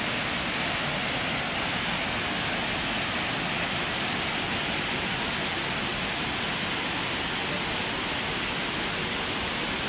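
Running Eagle Falls pouring from its cliff-face cave into the plunge pool: a steady, unbroken rush of falling water.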